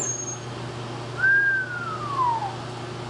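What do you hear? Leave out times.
Wood stove door being unlatched and swung open.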